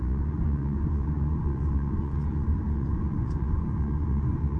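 Steady rumble of an airliner cabin, with engine and airflow noise heard from inside, and a steady band of tone in the middle.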